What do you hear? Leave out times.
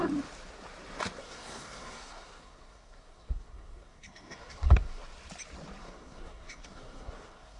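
Young African elephant bulls sparring at the edge of a waterhole: water sloshing and splashing with scattered low thumps.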